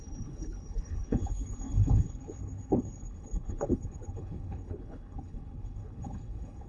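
Wind rumbling on the microphone, with a few dull knocks; the loudest comes about one and a half seconds in.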